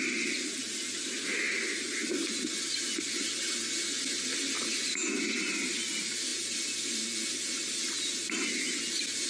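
Lionesses grooming each other: soft, wet licking and rasping in short bursts, with a few sharp clicks between them.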